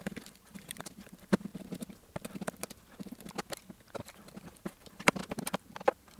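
A utility knife blade scraping and picking at the foil seals over the screw holes on a hard disk's casing. It makes faint, irregular scratches and small clicks, starting about half a second in.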